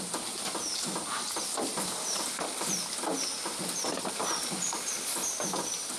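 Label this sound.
bird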